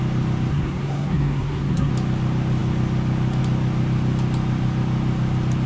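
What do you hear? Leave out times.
A steady low hum throughout, with a few faint computer mouse clicks scattered across it.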